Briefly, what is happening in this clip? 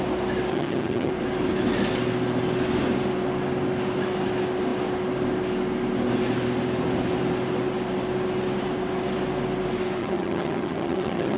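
Inside a MAN Lions City city bus while it drives: the engine runs continuously, its note shifting now and then as the bus changes speed, under a steady hum and the rush of road noise.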